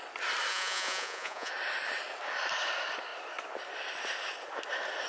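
A person walking outdoors with a handheld camera, breathing audibly: two breathy hisses about two seconds apart, with scattered light clicks and crackles.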